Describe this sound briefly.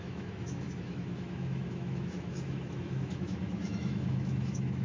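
Metal parts clinking a few times as tractor axle components are handled on a steel workbench.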